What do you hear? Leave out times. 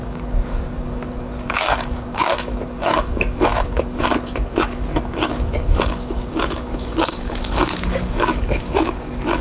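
A person biting and chewing crunchy food close to the microphone.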